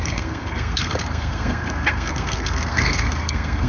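Glass pepper shaker with a metal cap being shaken, giving light, irregular clicks and rattles, over a steady low hum.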